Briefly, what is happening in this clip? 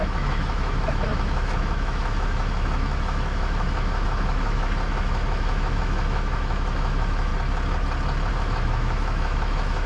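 Truck engine running steadily, heard from inside the cab as the rig moves slowly through a parking lot.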